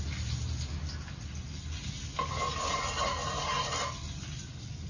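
Metal ladle stirring and scraping across the bottom of a stainless steel stockpot holding heating oil: a grating scrape with a steady ringing tone, starting abruptly about two seconds in and lasting under two seconds.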